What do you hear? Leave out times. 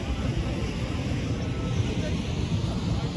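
Steady low rumble of wind on the microphone, with indistinct voices of people nearby.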